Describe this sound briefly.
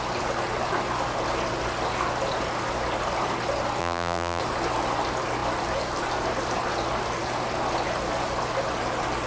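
Steady splashing and bubbling of water churned up at the surface of a tarp-lined fish pond, with a faint steady hum underneath.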